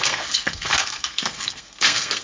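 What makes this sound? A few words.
footsteps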